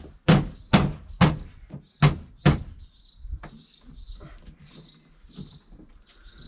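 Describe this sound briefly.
The plastic inner trim cover of a Nissan Qashqai's tailgate being pushed and struck by hand to snap its clips into place.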